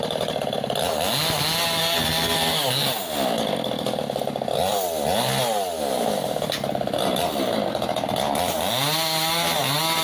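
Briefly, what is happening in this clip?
Two-stroke chainsaw running continuously while cutting sengon laut (albizia) wood.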